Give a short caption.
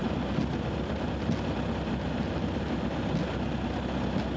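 Light aircraft's piston engine and propeller running steadily at low taxi power, heard from inside the cockpit.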